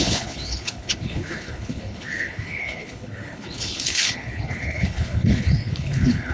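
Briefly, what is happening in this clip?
Small birds chirping in short repeated notes.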